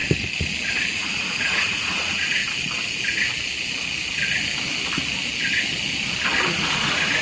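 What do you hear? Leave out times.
Steady high-pitched insect chorus of tropical forest.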